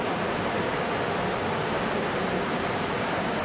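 Steady hiss of background noise, even throughout, with no distinct knocks or strokes standing out.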